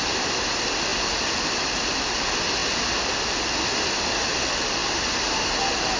Fontanna Wielka w Park Ogrod Saski, Warszawa